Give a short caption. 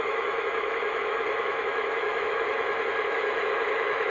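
O-scale model of an Electroputere A-558 diesel locomotive running.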